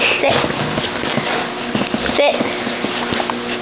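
A woman's voice telling a dog "Sit" twice, about half a second in and again about two and a half seconds in, with a few faint clicks between.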